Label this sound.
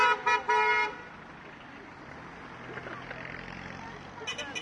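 vehicle horn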